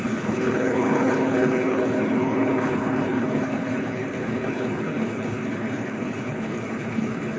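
A Union Pacific locomotive's five-chime Nathan K5HL air horn sounds one held chord for about three seconds, starting about half a second in and then fading. Under it runs the steady rumble of the coal train crossing the overpass.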